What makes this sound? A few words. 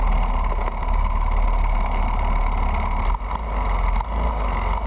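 kart engine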